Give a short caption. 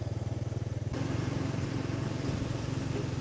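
Small motorcycle engine running with a rapid, even putter, heard close up from the rider's seat.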